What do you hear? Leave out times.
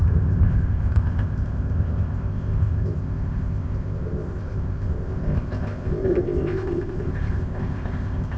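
Sengkang LRT rubber-tyred automated train running along its guideway: a steady low rumble.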